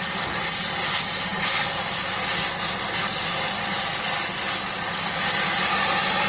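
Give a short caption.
Oxy-acetylene torch flame hissing steadily while a coarse Drill Tec traction rod is melted onto a steel horseshoe.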